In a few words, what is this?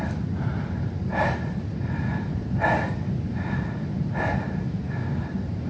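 breathing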